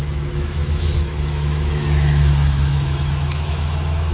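Pickup truck's engine and road noise droning inside the cab while driving: a steady low hum that swells a little about two seconds in. A single sharp click comes near the end.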